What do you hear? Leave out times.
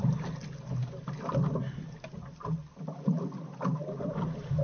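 Wind buffeting the microphone and water slapping against a small fishing boat's hull, an uneven low rumble throughout.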